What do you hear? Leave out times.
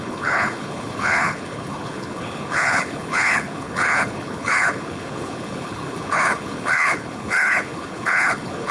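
House crow cawing.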